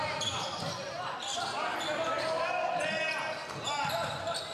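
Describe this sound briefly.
Indoor basketball game: players and onlookers shouting and calling out, with a basketball bouncing on the hardwood court, echoing in a large gym hall.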